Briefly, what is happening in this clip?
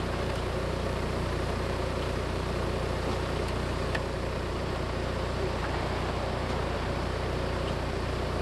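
Gehl telehandler's diesel engine idling steadily.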